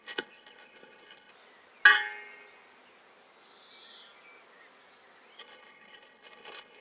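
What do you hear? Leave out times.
Scattered light knocks and clicks over a quiet outdoor background with a few short, high chirping or buzzing calls.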